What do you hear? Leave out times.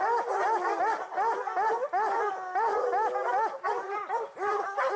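A pack of hunting hounds baying and barking without a break, many voices overlapping. This is the steady chop of hounds that have a bear treed.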